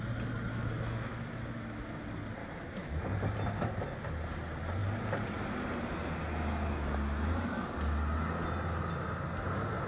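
Caterpillar IT28 wheel loader's Cat 3204 four-cylinder diesel engine running as the machine drives and turns, its low engine note dropping and rising in pitch several times with the throttle.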